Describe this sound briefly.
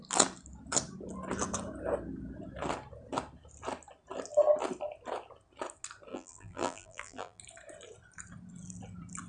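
Close-miked wet chewing of rice and curry eaten by hand, with many sharp mouth clicks and lip smacks and soft squishing of the food.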